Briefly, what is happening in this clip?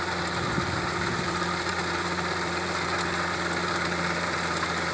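Diesel engine of a VST Mitsubishi 27 HP mini tractor running steadily as it drives a rotary tiller through the soil between sugarcane rows.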